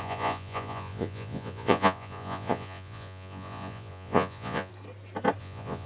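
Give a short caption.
A small screwdriver scraping and picking old gasket material off the flange of an aluminium camshaft oil seal retainer.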